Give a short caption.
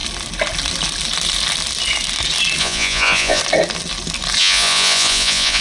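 Water poured into hot desi ghee in an iron kadhai.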